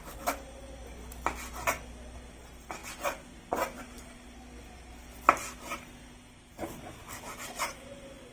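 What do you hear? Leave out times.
A large kitchen knife cutting smoked pork on a cutting board: irregular knocks of the blade striking the board, with quieter cutting and scraping between them.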